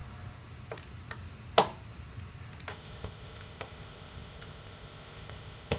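Soldering iron melting and pressing along a crack in an ATV's plastic front fender: faint, irregular ticks and clicks, the loudest about one and a half seconds in, over a low steady hum.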